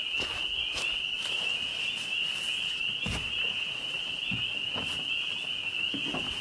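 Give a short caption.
A steady, high-pitched chorus of frogs calling together, with scattered light clicks and knocks.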